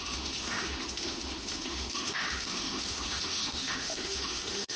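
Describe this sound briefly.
Running water from a hose splashing onto a rusty cleaver blade and a steel grate, with occasional scraping ticks as the blade is scrubbed. This rinses off rust loosened in a rust-removal bath.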